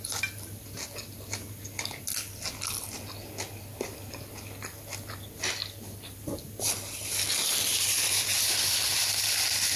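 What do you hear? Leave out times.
Close-up chewing and crunching of sautéed okra.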